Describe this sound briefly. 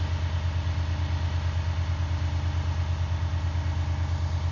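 Small electric airbrush compressor running with a steady hum and hiss.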